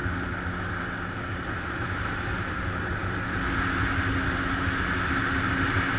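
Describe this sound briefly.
Jet ski engine running steadily at cruising speed, with water rushing off the hull.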